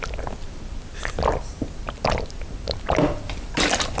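Close-up mouth sounds of a person drinking from a plastic water bottle: scattered gulps, swallows and lip smacks, the loudest about three seconds in and near the end.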